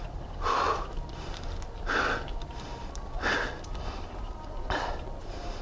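A cyclist breathing hard while pedalling: five heavy breaths, evenly spaced about a second and a half apart, over a low steady rumble.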